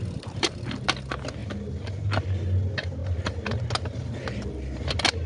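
Mountain bike rolling over rough trail: a steady low rumble with irregular sharp clicks and knocks from the bike rattling over bumps, the loudest pair a little after four and a half seconds in.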